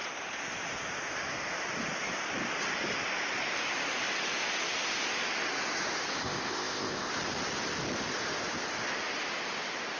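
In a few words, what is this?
stream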